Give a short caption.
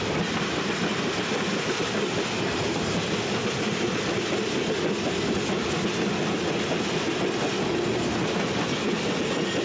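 Freight train cars passing at close range: the steady, loud rumble of steel wheels rolling on the rails, even throughout.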